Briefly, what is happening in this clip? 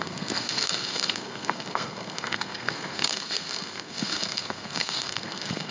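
Christmas tree branches and cardboard burning in an open fire, crackling with scattered sharp pops.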